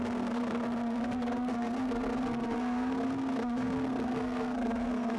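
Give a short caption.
FPV quadcopter's motors and propellers whining at a steady pitch, loud.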